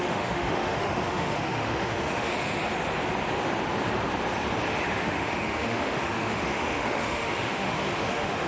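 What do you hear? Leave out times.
A pack of go-karts racing, their small engines running together in a steady drone.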